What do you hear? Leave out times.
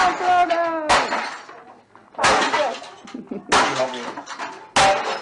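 Repeated hard, irregular blows of hand tools smashing junk, with breaking and shattering of plastic and glass: about a dozen strikes, several with a short ringing after.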